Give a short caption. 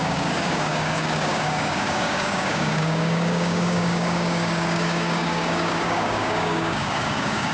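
John Deere 8R-series tractors, with six-cylinder diesel engines, running under load as they pull reversible ploughs through the soil.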